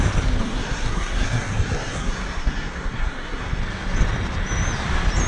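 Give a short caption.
Wind buffeting the microphone of a camera on a flying electric RC foam plane, with a faint high motor whine wavering up and down in pitch.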